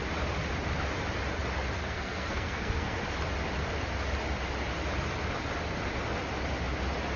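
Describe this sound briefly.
Shallow seawater washing steadily over a flat rock shelf at low tide.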